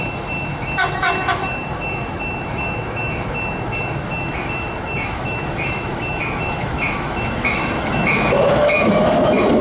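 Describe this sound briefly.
Railroad crossing bell dinging steadily.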